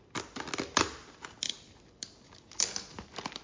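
A cardboard trading-card box being torn open and handled: several short rips and crinkles of card and wrapping.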